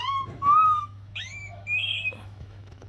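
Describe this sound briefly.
A run of short, high-pitched squeaky vocal sounds, each sliding up or down in pitch.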